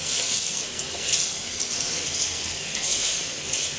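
Snails in their shells frying in hot oil in a wok, sizzling steadily with louder bursts as they are stirred with a spatula, over a low steady hum.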